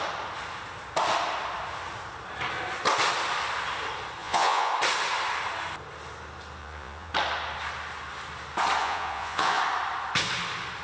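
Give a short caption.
Padel rally: a padel ball struck back and forth with solid padel rackets and bouncing, about ten sharp knocks at irregular rally pace, each echoing briefly in the enclosed court.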